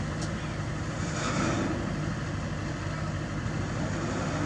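Kobelco SK200 excavator's diesel engine running steadily, with a brief rise of hydraulic-type hiss about one and a half seconds in.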